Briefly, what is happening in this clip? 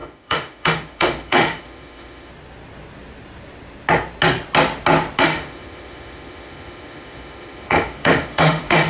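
Wood chisel being struck to cut and square the edges of a router-cut recess in a board.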